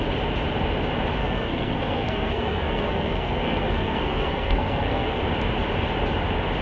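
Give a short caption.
Steady road and engine noise heard inside a moving car's cabin, with a few light knocks along the way.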